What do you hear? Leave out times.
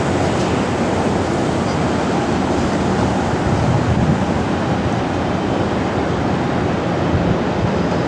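Steady distant roar of a twin-engine Airbus A320-family jet airliner landing and rolling out on the runway, mixed with wind gusting on the microphone.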